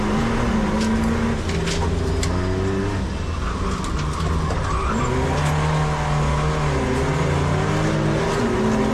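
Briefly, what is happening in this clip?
BMW 120d race car's four-cylinder turbodiesel engine heard from inside the cabin at racing speed. The engine note rises repeatedly under acceleration and drops at gear changes and braking.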